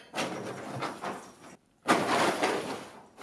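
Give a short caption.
Paper rustling and crinkling in a string of short bursts, the sound of a cat pouncing into and scrabbling inside a brown paper grocery bag.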